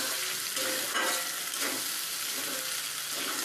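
Vegetables and masala sizzling in oil in a metal kadhai while a metal spatula stirs and scrapes them, the bhuna stage of frying the spices with the vegetables. One sharp knock about a second in.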